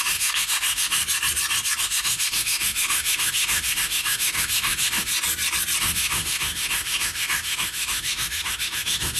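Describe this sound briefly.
Abrasive paper rubbed by hand over steel pliers in fast, continuous back-and-forth strokes: a steady scraping that sanding rust and pitting off the metal makes.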